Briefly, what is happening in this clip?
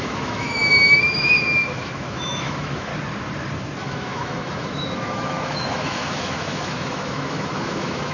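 Steady low machinery hum.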